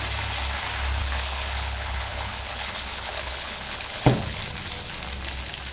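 Thick dosa batter sizzling steadily on a hot griddle, with a single knock about four seconds in.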